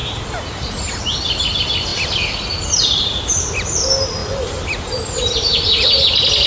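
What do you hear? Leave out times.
Small songbirds singing, a busy mix of high chirps and trills, over a steady low rumble.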